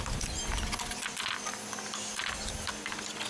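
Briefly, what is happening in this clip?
Wooden pallet slats being knocked into place with a mallet and handled, a run of irregular wooden knocks and clatters.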